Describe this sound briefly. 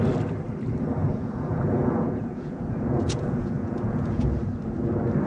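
A steady low rumble with a few light knocks and clicks.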